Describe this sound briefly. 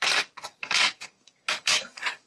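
A run of short scraping and rustling sounds, about seven in a row, from flat-pack furniture parts and small plastic packets of screws being handled and unwrapped.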